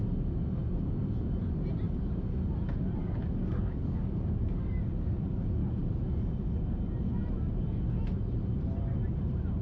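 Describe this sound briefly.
Steady cabin noise of a Boeing 747-400 in flight: an even, deep rumble of its four turbofan engines and the airflow over the fuselage, with a faint thin whine above it.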